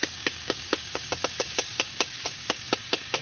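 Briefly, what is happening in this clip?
Meat sizzling in oil in a frying pan on a portable gas stove.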